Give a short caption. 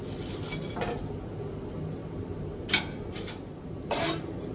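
Metal clinks and knocks from a wire fry basket and stainless tongs against a stainless steel deep fryer and a ceramic bowl: a few sharp knocks.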